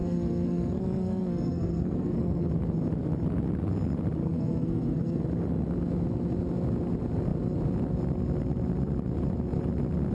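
Quadcopter's electric motors and propellers running with a steady whine, picked up by the onboard camera. The pitch steps down slightly about one and a half seconds in, and a rushing noise grows as it flies fast and low over the grass.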